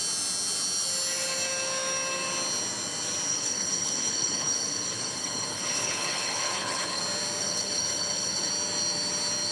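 Steady loud running of a CNC router workshop's dust collector blower and vacuum pump, a continuous mechanical noise with a constant high whine over it. It breaks off for an instant just after the start.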